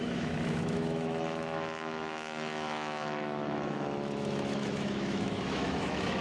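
Piston engine and propeller of a biplane flying past, a steady drone whose tone bends and shifts about halfway through as it goes by.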